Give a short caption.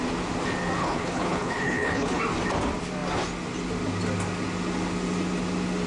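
Tram passenger cabin with a steady drive and ventilation hum.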